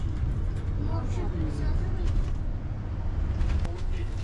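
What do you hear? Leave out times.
Cabin noise inside a moving hybrid diesel-electric double-decker bus.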